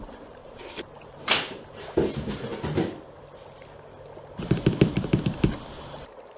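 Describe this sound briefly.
A few handling knocks and a short fast rattle.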